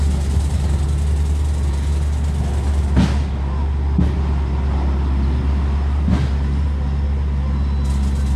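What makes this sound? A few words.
construction machinery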